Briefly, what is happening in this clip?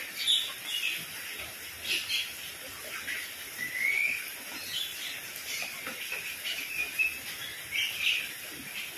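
Steady rain falling on paving and garden foliage, with songbirds chirping throughout in short, high calls.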